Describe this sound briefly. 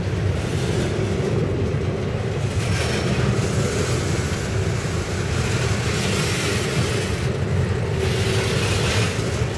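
Freight train of rail-loaded gondola cars rolling past close by: steel wheels on the rails make a steady rumble.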